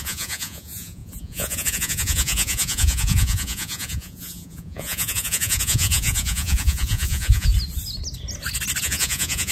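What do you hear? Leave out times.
Hand drill friction fire: a wooden spindle spun fast between the palms, grinding into a wooden fireboard with a rubbing hiss.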